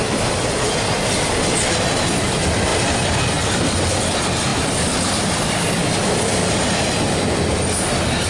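Double-stack intermodal freight train rolling past close by: steel wheels of container-laden well cars running on the rails in a loud, steady, unbroken rolling noise.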